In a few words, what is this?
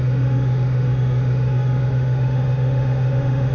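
truck engine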